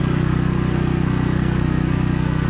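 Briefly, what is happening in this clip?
Portable gas generator engine running steadily.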